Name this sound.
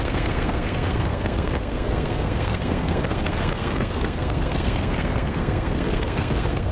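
wind noise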